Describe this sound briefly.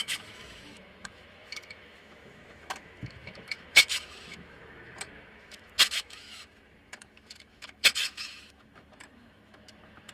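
Timing-cover bolts coming off a Toyota 1GR-FE V6.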